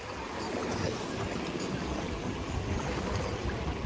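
Wind buffeting the phone's microphone in a steady, uneven rumble, over a soft wash of gentle waves at the shoreline.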